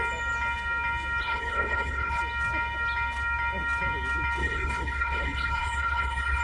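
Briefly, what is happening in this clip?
Steam locomotive pulling away slowly with its train, its exhaust beating low and regular. A steady high tone with overtones holds throughout, and crowd voices are heard.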